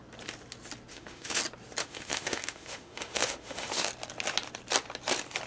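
Paper being handled, crinkling and rustling in irregular bursts that start about a second in, as letters are taken out of their packaging.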